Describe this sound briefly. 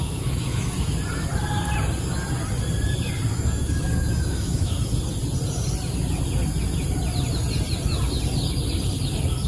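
Rural outdoor ambience: birds chirping and trilling on and off over a low steady hum.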